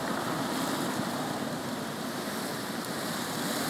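Tropical-storm wind blowing steadily, an even noise with no distinct events.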